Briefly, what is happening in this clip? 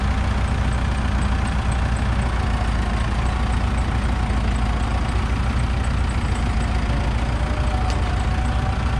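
Frick circular sawmill running steadily, powered by a Minneapolis Moline engine, with a loud low drone and a whine that sags and recovers in pitch a few times.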